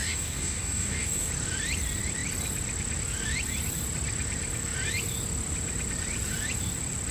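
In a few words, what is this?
animal chirps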